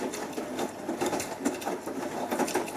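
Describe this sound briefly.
Beko WMB81445L front-loading washing machine tumbling its drum in the main wash: the motor turning the drum, with wet laundry churning and splashing in the raised water level.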